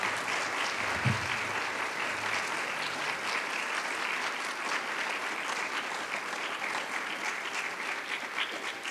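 Audience applauding: a steady patter of many hands clapping that thins out near the end.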